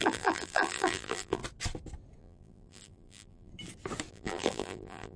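Handling noises from items and packaging being moved about: a quick run of clicks and rustles in the first two seconds, then a few scattered taps and knocks.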